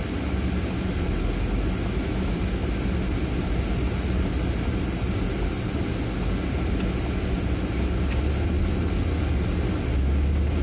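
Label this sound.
car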